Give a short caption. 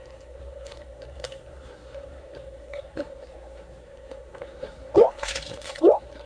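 Close-miked biting and chewing of a breaded chicken sandwich, with many small crunches and wet squishes.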